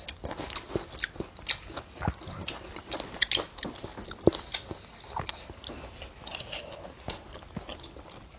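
Mouth sounds of eating boiled pig intestines: irregular small clicks and crackles of biting and chewing at close range.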